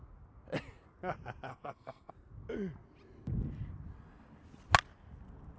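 Short bursts of laughter, then one sharp crack about four and a half seconds in, the loudest sound: a slowpitch softball bat striking a ball.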